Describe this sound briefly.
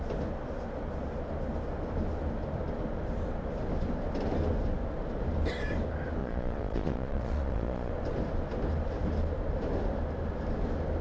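CPTM 2100-series electric multiple unit running at speed, heard from inside the carriage.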